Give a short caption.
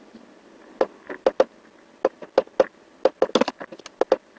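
Computer mouse button clicking: about thirty sharp single clicks at an uneven pace.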